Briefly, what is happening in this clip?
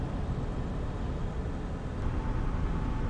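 Steady road noise and engine rumble inside a moving pickup truck's cab, mostly low.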